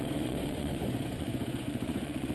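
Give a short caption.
Dirt bike engine running steadily close by.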